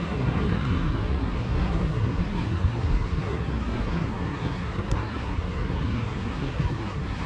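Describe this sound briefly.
Sea surf washing against a rocky shore, a steady rushing with slight swells, under wind rumbling on the microphone.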